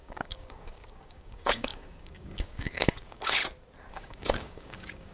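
A person chewing a mouthful of food close to the microphone, with several sharp crunches; the loudest crunch comes about three and a half seconds in.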